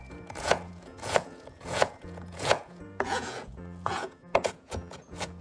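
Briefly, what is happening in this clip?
Chef's knife mincing an onion on a cutting board.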